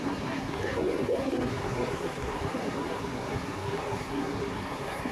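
Domestic pigeons cooing: low, wavering coos that come and go over a steady low background rumble.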